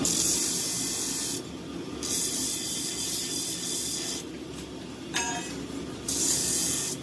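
Steel trowel blade pressed against a spinning abrasive disc, giving a hissing, rasping grind in three bouts as the blade is applied and lifted, over the steady hum of the machine's motor.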